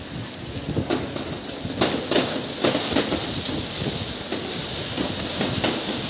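Strong dust-storm wind blowing over the microphone: a continuous loud rushing broken by irregular gusts that buffet the mic, several of them from about half a second in.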